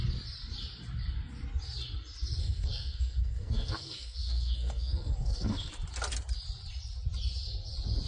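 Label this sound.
bird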